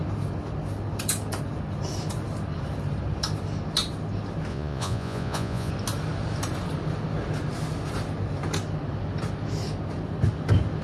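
Steady low hum of a wall-mounted air conditioner under scattered small clicks and crackles from a child handling and chewing bread. Two louder knocks come close together near the end.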